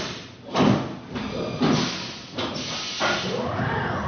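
Haas UMC 750 SS five-axis CNC mill starting its next cycle: four short hissing bursts, then the trunnion table tilting with a whine that rises and falls in pitch near the end.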